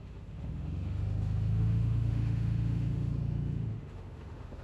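A truck's engine and road noise while driving: a low steady hum that grows louder about a second in, holds for a few seconds, then drops back near the end.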